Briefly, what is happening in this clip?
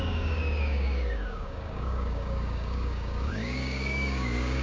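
Motorcycle engine on the move. The engine note falls as the bike slows.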